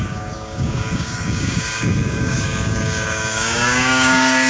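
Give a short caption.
Radio-controlled model airplane flying overhead.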